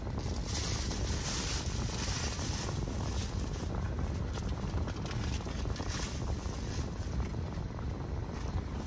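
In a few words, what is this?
plastic bag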